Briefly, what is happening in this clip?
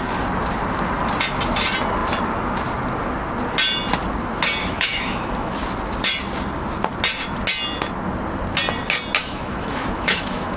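Metal spatula clanking and tapping against a flat steel griddle as bread slices are handled on it: many sharp, irregular metallic clicks, a few close together, over a steady background hiss.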